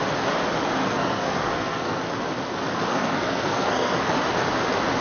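Steady rain falling outside, heard from inside a tent.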